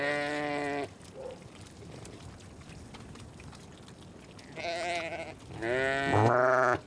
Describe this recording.
This is the sound of Brian Knowles's Rams when we went to feed them. You can hear Brian shaking the food for them, as sheep are generally pretty quiet in the winter time, but soon get noisy if they sense the possibility of food to hand! I am not completely certain that I have located this file correctly, but it's the best I can do with the maps and the memories I have of travelling around the Lake District last January. Brian and Jane Knowles live at High Borrow Farm in Selside, but their land from memory seemed to stretch in several directions, and a lot of it was right there on the main road.